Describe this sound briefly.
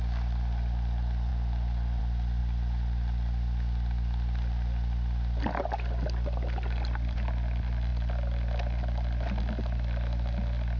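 A steady low mechanical hum.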